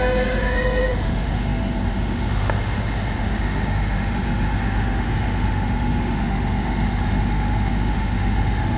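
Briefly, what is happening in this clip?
Diesel multiple-unit train at a station platform.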